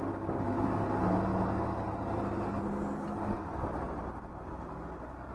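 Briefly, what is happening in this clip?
School bus engine running steadily, heard from inside the cab.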